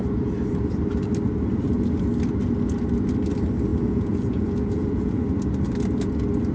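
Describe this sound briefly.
Steady low drone with a constant hum, heard inside the cabin of a Boeing 737 MAX 9 standing still while a de-icing truck works alongside the wing.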